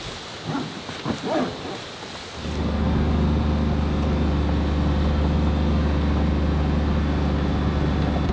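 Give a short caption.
Side-by-side utility vehicle's engine running with a loud, steady low drone, heard from inside the cab.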